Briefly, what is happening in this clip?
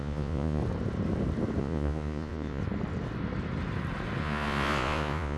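Steady low wind rumble on the microphone of a moving e-bike.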